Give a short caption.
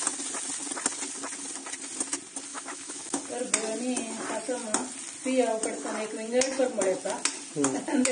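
Finely chopped onions sizzling in hot oil in a metal wok while a steel ladle stirs them, scraping and clicking against the pan.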